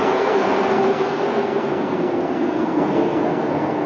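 A pack of dirt-track race trucks at speed, their engines running together in a loud, steady drone, swelling again near the end as the field comes past.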